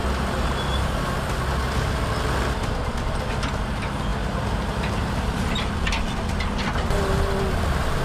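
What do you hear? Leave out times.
Engine of an old cable-operated mechanical excavator running steadily, with a few sharp metallic clicks.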